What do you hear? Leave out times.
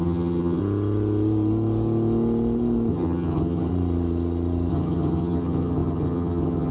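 6.7 L Cummins turbo-diesel inline-six of a Ram 2500 accelerating, heard at the tailpipe through a 5-inch exhaust with a 7-inch tip.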